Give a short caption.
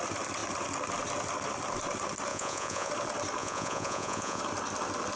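Small hot-air Stirling engine with a vertical crankshaft and horizontal flywheel running at speed, a steady rapid mechanical clatter from its crank and linkages.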